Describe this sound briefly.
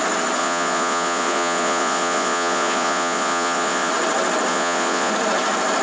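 Machinery running at a steady drone, with a constant high whine over an even mechanical hum that does not change.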